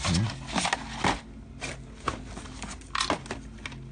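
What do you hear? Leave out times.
Rummaging through cardboard boxes and plastic-packaged items.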